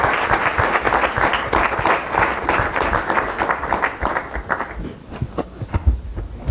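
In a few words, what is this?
applause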